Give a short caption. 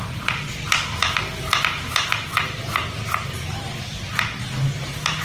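Kitchen knife slicing fresh ginger on a plastic cutting board.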